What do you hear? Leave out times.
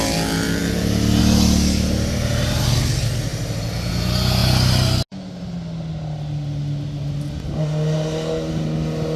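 Motorcycles passing one after another through a tight bend, their engines revving and rising and falling in pitch as they pass.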